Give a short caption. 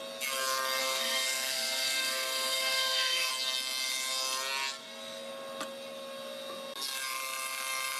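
Electric hand planer mounted upside down in a bench, its motor running with a steady whine while red hardwood boards are fed across the cutter head.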